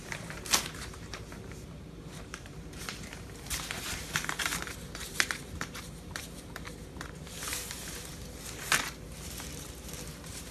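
Paper and wrapping paper rustling and crinkling faintly as a long-haired cat lies and shifts on it while being petted, with a few sharper crackles about half a second in, around three and a half to five and a half seconds in, and about eight and a half seconds in.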